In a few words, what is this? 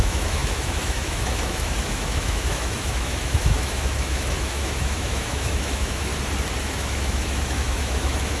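rain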